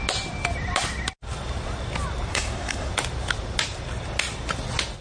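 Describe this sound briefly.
Tandoori roti dough being slapped from palm to palm to flatten it by hand.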